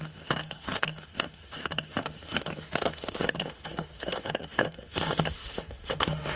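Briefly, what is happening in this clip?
Close handling noise: rapid, irregular crackles and scrapes of a plastic bottle and its twine line being handled, over a faint steady low hum.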